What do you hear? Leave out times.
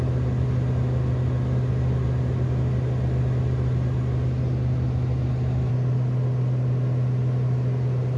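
Steady cabin drone of a Beechcraft King Air F90's twin turboprop engines and propellers in flight, a deep hum with fainter steady tones above it, the engines held at maximum rotation as they are throughout the flight.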